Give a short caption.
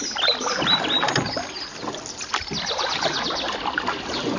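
Kayak paddle strokes and water splashing.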